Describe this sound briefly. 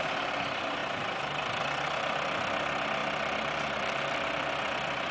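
Diesel engines of heavy logging machines, a grapple skidder and a wheel loader handling logs, running steadily.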